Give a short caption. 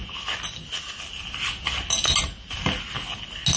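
Gloved hands mixing and kneading soft cookie dough in a glass mixing bowl: scattered small clicks and clinks against the glass.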